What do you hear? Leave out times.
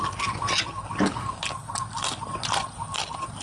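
Close-up crunching and chewing of raw green vegetable stalks eaten with noodle soup: a run of sharp, irregular crunches throughout.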